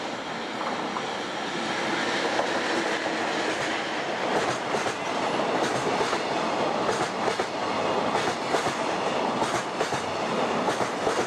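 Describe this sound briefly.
Freight train of container wagons hauled by an ED76 electric locomotive passing: steady wheel-on-rail noise with clickety-clack of wheels over rail joints.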